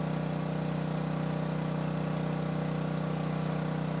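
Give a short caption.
Small gasoline engine of a portable water pump running steadily at one constant speed, with the splash of its discharge jet, as it pumps water out of a partly sunk boat.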